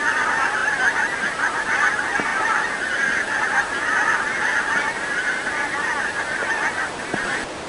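A large flock of wild geese calling in flight, many overlapping honks in a continuous chorus. It cuts off abruptly about seven and a half seconds in.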